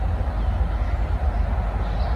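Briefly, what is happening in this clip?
Outdoor ambience: scattered faint bird chirps over a steady low rumble.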